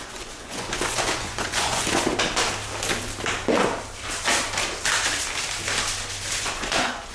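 Irregular rustling and tapping of papers and a handbag being handled and rummaged through, with a low steady hum under it for most of the time.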